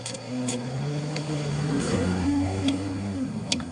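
A car engine running nearby, rising in pitch and loudness to a peak about halfway through and then easing off, as a car revs or drives past. A few separate metallic clicks from a ratchet tightening the oil strainer cover nuts under an air-cooled VW Beetle are heard over it.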